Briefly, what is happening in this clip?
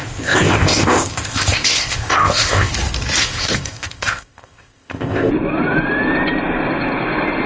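uPVC conservatory frame pieces knocking and clattering as they are pulled out and handled.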